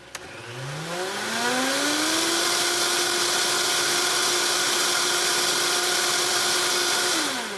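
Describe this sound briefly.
High-speed countertop blender blending a thick frozen-banana smoothie.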